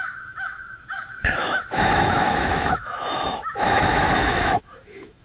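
A person blowing in about four long breaths on a smouldering ember in a tinder bundle to coax it into flame. A faint, quick, repeated chirping runs through the first second and a half.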